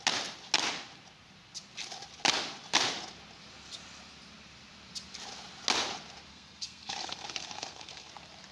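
Soldiers of a quarter guard making sharp, crisp drill strikes in unison: three about half a second apart at the start, two more about two seconds in, and one loud strike about five and a half seconds in, with a faint rustle near the end.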